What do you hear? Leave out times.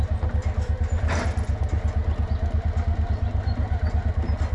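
The engine of the vehicle towing the sawmill trailer runs steadily with an even, fast pulse.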